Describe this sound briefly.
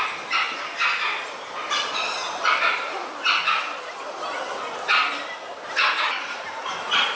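Dog barking repeatedly, about a dozen short barks at uneven spacing.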